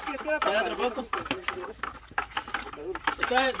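People talking, with a few short clicks or knocks between the words.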